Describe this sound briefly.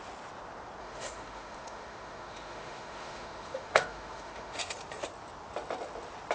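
A Feuerhand hurricane lantern being lit.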